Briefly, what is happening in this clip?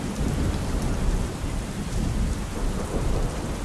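Steady rain with rolls of thunder.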